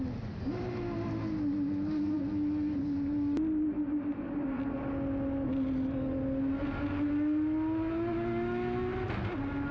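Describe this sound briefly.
Audi S4 quattro's turbocharged and supercharged 3.0-litre V6 TFSI race engine heard from inside the cockpit, running hard at high revs. Its pitch climbs through each gear and drops sharply at the shifts and lifts, several times over.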